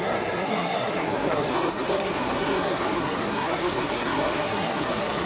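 Steel rolling mill machinery running around the bar cooling bed: a steady, loud mechanical rumble and rattle.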